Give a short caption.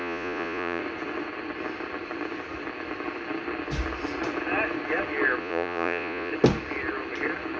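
Ten-metre FM radio signal hissing steadily through an Icom IC-746PRO transceiver's speaker, with a few sharp pops.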